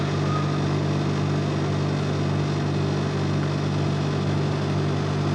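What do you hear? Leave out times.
Steady electrical or mechanical hum with no other events.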